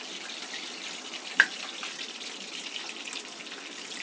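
Hot oil sizzling and crackling in a kadhai as chicken lollipops deep-fry for a second time to crisp the coating. One sharp metallic clink about one and a half seconds in.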